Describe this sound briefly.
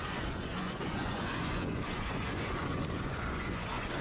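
Sur-Ron Ultra Bee electric dirt bike ridden steadily along a rough, rocky trail: the electric drive's steady running noise with the tyres and chassis rattling over stones, under wind noise on the microphone.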